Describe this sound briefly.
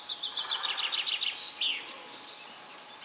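Several songbirds singing in short phrases.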